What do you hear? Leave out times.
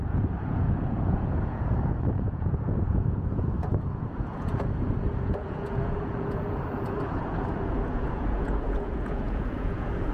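Busy city road traffic heard from a moving bicycle: engines and tyres of passing vehicles, with a steady low hum running through most of it.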